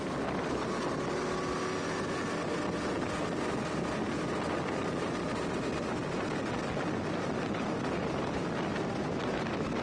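Racing kart engine heard onboard at speed, its note fairly steady, buried in heavy wind buffeting on the microphone.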